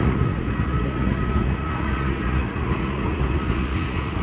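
Jet engine noise from a Boeing 737-300 climbing away after takeoff: its CFM56-3 turbofans make a steady rumble with a thin whine that fades out about halfway through.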